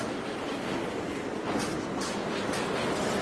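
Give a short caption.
A long rake of railway oil tank wagons rolling past close by, their wheels clicking over the rail joints in quick pairs against a steady rumble.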